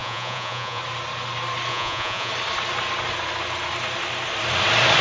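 Car engine idling steadily, growing louder about three-quarters of the way through.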